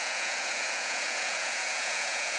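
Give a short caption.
Large airliner's turbofan engines running steadily on the ground, a continuous jet whine and rush with no change in level.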